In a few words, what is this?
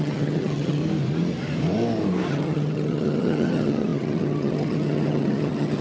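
motorcycle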